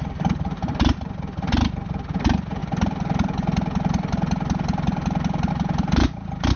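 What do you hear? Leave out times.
Yanmar US45 tractor's diesel engine running with a regular knocking clatter.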